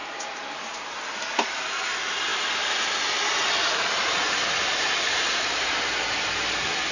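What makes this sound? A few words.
bus cab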